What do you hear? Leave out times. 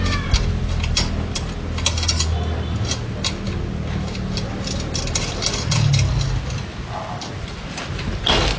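Steel parts of a motorcycle paddock stand being handled and fitted together: scattered light clinks.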